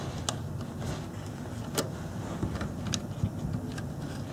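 A few faint, scattered metallic clicks and taps as a wrench is set on the throttle cable's locking nuts, over a low steady room hum.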